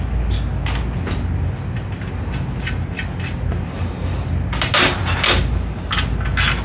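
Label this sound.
ratchet wrench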